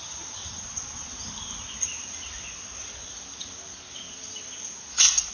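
A steady high insect buzz, with a sharp crack about five seconds in, followed by a smaller one.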